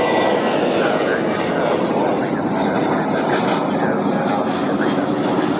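Boeing 787 Dreamliner's turbofan engines running steadily at taxi power.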